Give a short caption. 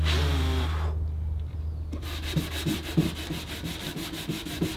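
Wood sanding on a box.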